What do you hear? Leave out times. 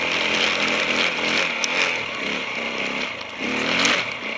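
KTM 690 Enduro R single-cylinder engine running on a rough dirt trail, heard from a camera on the bike, its note rising and falling with the throttle. Scattered sharp clicks and knocks come from stones and the bike over the rocks.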